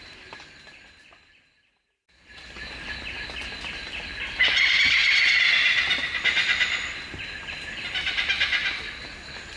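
Oriental pied hornbill calling: loud, shrill runs of rapid repeated 'kek-kek-kek' notes, a strong run about halfway through and a weaker one near the end.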